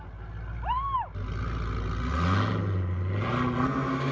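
Engine revving with spinning tyres during a car's burnout, with a brief high squeal that rises and falls about a second in. After a cut, a Chevy Silverado pickup's engine revs, its pitch slowly climbing.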